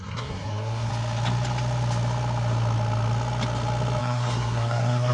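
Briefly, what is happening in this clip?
JCB 3DX Eco backhoe loader's diesel engine running steadily under working load as the machine pushes brush and dirt with its front bucket.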